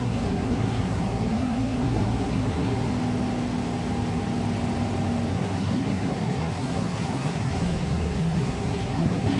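Inside a 2012 Gillig Advantage low-floor transit bus on the move: a steady engine and drivetrain drone with road and tyre noise. A held engine tone fades about five and a half seconds in.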